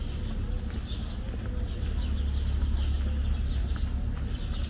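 Small birds chirping repeatedly over a steady low rumble, with footsteps on pavement.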